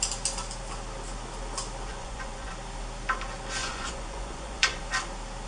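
Scattered light clicks and ticks in small clusters, from an unpowered ceiling fan being turned slowly by hand with green-cheeked conures perched on its blades, over a steady low hum.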